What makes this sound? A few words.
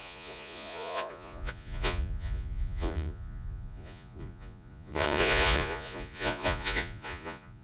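drill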